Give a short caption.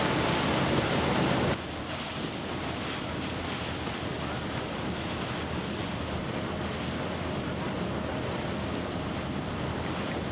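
Water rushing and splashing past a moving boat's hull with wind on the microphone, over a steady engine drone.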